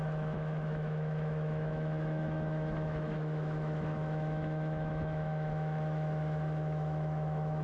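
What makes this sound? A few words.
outboard motor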